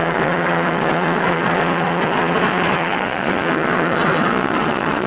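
Motorcycle riding noise picked up on a helmet-mounted camera: steady wind and road hiss over a low engine hum, swelling slightly about three seconds in.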